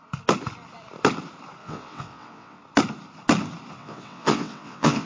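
Aerial firework shells bursting in the sky: six loud bangs at uneven intervals, each with a short echoing tail, and smaller pops between them.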